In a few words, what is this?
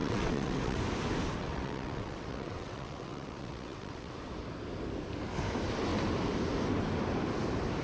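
ocean surf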